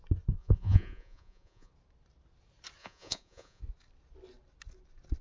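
Handling noise as hands work a rubber intake hose onto a pitbike carburettor: a quick run of soft knocks and rubbing in the first second, then a few sharp clicks and light thumps.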